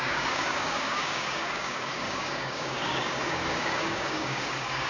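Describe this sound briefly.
City street traffic.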